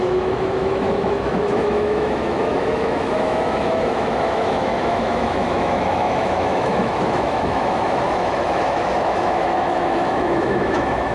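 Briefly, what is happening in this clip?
Tobu 50000-series electric train pulling away and accelerating, heard from inside the passenger car. The VVVF inverter and traction-motor whine climbs steadily in pitch as the train gathers speed, over the wheel and rail noise.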